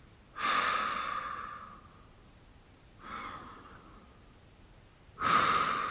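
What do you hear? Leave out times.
A man breathing slowly and deeply in sleep.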